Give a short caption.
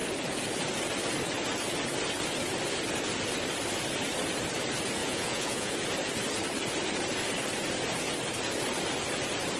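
Waterfall: a steady, unbroken rush of falling water, hissy rather than deep, with no change in level.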